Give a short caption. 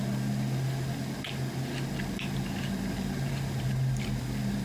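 A steady low hum.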